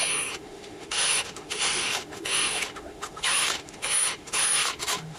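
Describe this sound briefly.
Cordless power driver spinning the camshaft bearing-cap bolts on an N14 cylinder head down snug before torquing.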